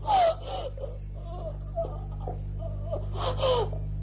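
A distressed person sobbing and gasping, with short falling wailing cries about a third of a second in and again near the end, over a steady low hum.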